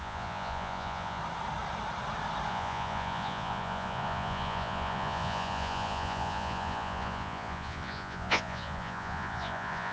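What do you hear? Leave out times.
Distant road traffic: a steady low rumble.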